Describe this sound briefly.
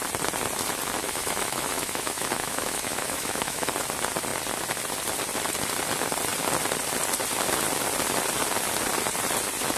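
Heavy rain falling steadily: an even, unbroken hiss of raindrops.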